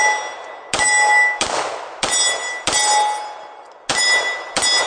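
A Beretta 92X Performance 9mm pistol is fired seven times in about five seconds, loosely in pairs. Most shots are followed by the clear, fading ring of steel plate targets being hit.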